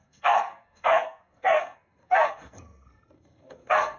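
A dog barking: five barks about two-thirds of a second apart, with a longer pause before the last one.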